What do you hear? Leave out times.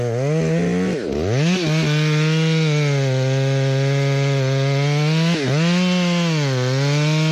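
Stihl MS661 two-stroke chainsaw cutting into a white fir trunk at full throttle.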